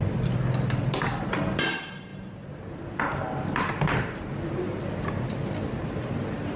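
Kitchen items knocking and clinking on a countertop: a few sharp knocks, one ending in a brief metallic ring about one and a half seconds in, then three more knocks a second or so later, followed by quiet handling while a mango is peeled with a knife over a wooden cutting board.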